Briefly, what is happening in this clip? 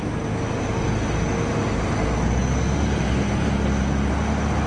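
Kirovets K-700A tractor's V8 diesel engine running hard under load while driving over a silage heap, the engine note rising and falling.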